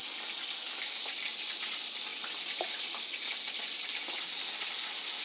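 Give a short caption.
Ginger-garlic paste and whole spices sizzling in hot oil in a kadhai.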